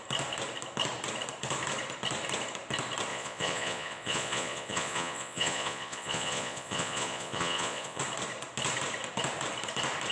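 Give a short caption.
Leather speed bag being punched continuously, rattling rapidly and steadily as it rebounds off its overhead platform.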